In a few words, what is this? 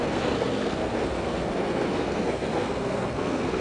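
wind noise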